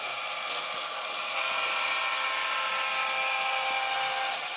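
Electric motors and gearing of a model train's two diesel locomotives whining steadily as the train rolls by, with wheels running on the rails. The whine grows louder about one and a half seconds in and eases off a little near the end.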